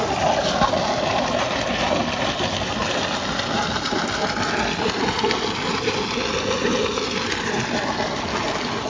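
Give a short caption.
Water from a solar-powered pump gushing out of a pipe into a pool as it fills.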